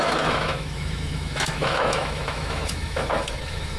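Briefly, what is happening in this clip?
Gas camp stove being lit: a few sharp clicks and short bursts of hissing as the burner is turned on and catches.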